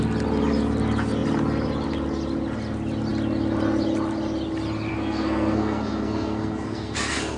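A steady motor drone that slowly fades, under small clicks from a dog chewing at a goat head held in a plastic bag. A short rustling burst comes about seven seconds in.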